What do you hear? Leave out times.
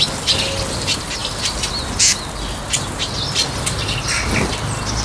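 Eurasian siskins calling with many short, high chirps and twitters.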